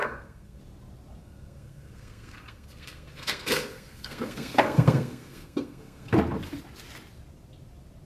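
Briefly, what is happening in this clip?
Quick plastic clicks as a desk telephone's cradle hooks are pressed and the handset is put down.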